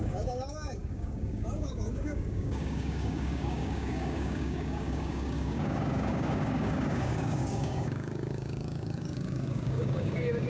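Road vehicle engine noise under scattered voices of people talking. The engine noise swells louder for about two seconds past the middle.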